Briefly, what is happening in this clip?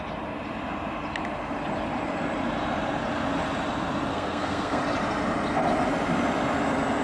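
Airbus A330-302 airliner on approach passing overhead.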